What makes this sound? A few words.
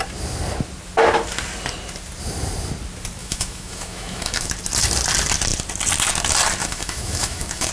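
packaging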